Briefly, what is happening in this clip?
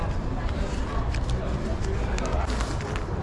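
Indistinct voices talking over a steady low rumble.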